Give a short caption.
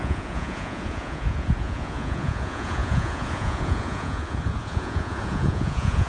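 Lake waves breaking on a sandy shore.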